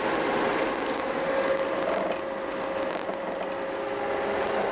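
Snow groomer's diesel engine running steadily under way, heard inside the cab, with a steady whine and a few sharp rattles of the cab and blade mechanism about two and three seconds in.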